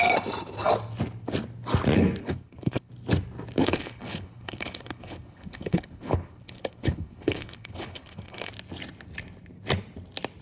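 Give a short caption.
Glittery slime being poked, stretched and squeezed by hand, giving a dense run of sticky crackles and pops.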